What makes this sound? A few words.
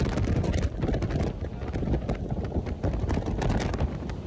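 wind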